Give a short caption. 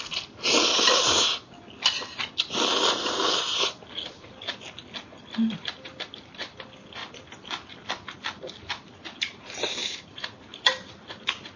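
Close-miked eating of ramen noodles: many short clicks and wet mouth smacks of chewing and chopsticks.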